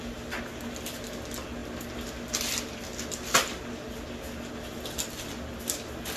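Packaged groceries handled on a table: a few light clicks and taps as items are moved and set down, the sharpest about three and a half seconds in, over a steady low background hum.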